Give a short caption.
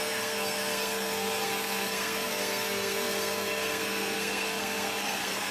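2005 Bissell Bagless (6579-1) upright vacuum cleaner running at a steady pitch while it is pushed over carpet: a motor hum and whine over a rushing hiss.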